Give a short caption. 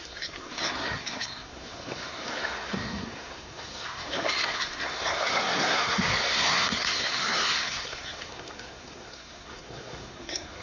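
African elephant bull splashing and sloshing water with its trunk and feet as it wades in a mud wallow.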